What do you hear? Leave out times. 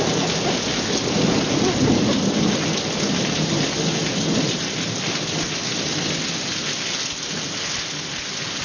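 Heavy thunderstorm downpour: a steady hiss of pouring rain.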